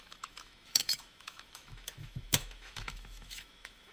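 A few irregular sharp clicks and taps, the loudest about a second in and again about two and a half seconds in.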